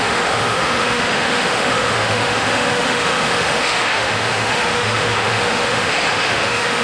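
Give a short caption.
Log truck's diesel engine running steadily, its pitch holding level throughout.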